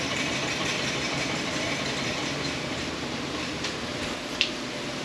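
Indoor shooting range's motorized target carrier running the paper target back downrange: a steady mechanical rumble, with a couple of faint clicks about four seconds in.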